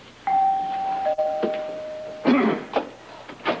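Two-note doorbell chime, a higher note followed by a lower, held 'ding-dong', then a few brief indistinct words.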